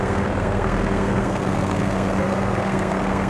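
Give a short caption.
Steady drone of a helicopter's engine and rotor, heard from inside its cabin, with a constant low hum. The drone changes character abruptly a few times.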